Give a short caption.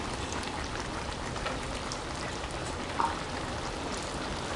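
Thin potato slices frying slowly in oil in an aluminium pan.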